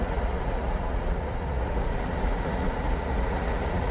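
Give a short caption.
Car driving over a rough unsurfaced track, heard from inside the cabin: a steady rumble of engine and tyres.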